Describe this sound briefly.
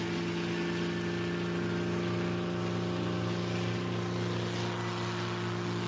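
Helio Courier single-engine piston propeller aircraft at takeoff power, its engine and propeller making a steady, even drone as it runs down the runway and lifts off.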